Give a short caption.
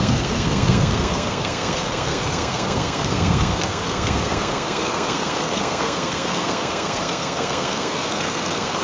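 Steady rain, a dense, even hiss.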